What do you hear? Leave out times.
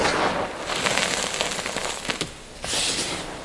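Hands squeezing and crushing crumbly gym chalk powder.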